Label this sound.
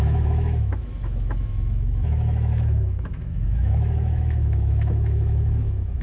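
car engine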